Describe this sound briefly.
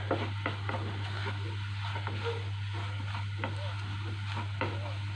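Wooden spatula stirring and scraping bread halwa around a nonstick frying pan as it roasts in ghee, with faint sizzling and a few light knocks of the spatula against the pan. A steady low hum runs underneath.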